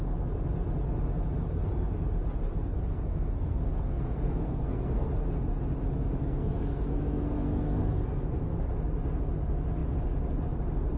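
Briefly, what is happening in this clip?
1972 Mini van's 1.0-litre A-series four-cylinder engine, heard from inside the cabin, pulling away and accelerating through the gears.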